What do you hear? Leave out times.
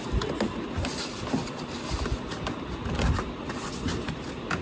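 A plastic engine-compartment cover panel being handled and pressed into place by hand: scattered light clicks and knocks.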